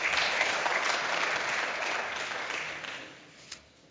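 Applause from the members seated in the chamber, a dense patter of many hands that fades away about three and a half seconds in.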